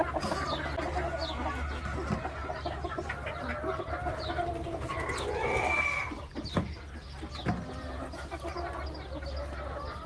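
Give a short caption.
Chickens clucking and calling all the way through.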